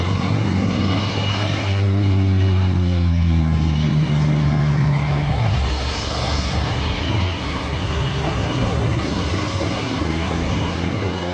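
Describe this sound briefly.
Airbus A320 airliner's twin jet engines running at taxi power: a steady turbine whine with a thin high tone over a rumble.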